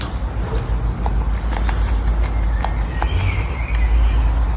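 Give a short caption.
Scattered soft clicks and taps of a peahen's beak pecking and snapping at a leafy stalk, over a low steady rumble.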